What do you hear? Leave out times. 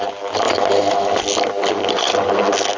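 The small DC motor of a dismantled Commodore electric fuel pump, run by hand-holding its armature in place without its bearing.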